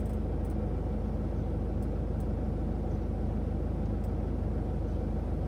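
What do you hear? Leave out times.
Steady low outdoor background rumble, much like traffic noise, with a few faint clicks.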